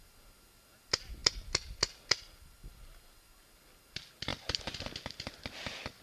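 Paintball markers firing: five sharp shots at about three a second, then a faster, denser volley of shots about halfway through, with a hiss under it.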